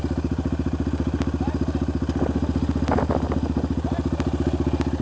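Yamaha Raptor 700 quad's single-cylinder four-stroke engine idling, a faint, even rapid beat.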